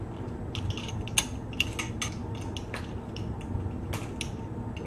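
A scatter of light clicks and taps from kitchen items being handled on a counter, among them a jar of minced garlic whose stiff lid is being twisted at.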